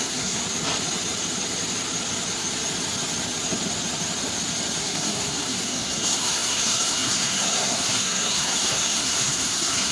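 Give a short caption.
Large sawmill band saw running steadily as it rips a date palm trunk lengthwise, a constant dense whir with high whining tones that come and go as the blade cuts.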